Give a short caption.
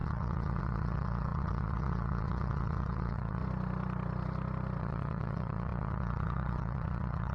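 Triumph Daytona 675's three-cylinder engine running hard on a racetrack.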